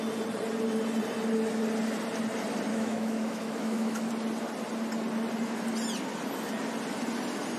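Steady city road-traffic noise with a low, continuous engine hum, and one brief high falling chirp about six seconds in.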